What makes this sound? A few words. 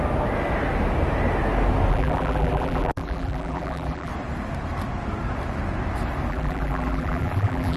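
street ambience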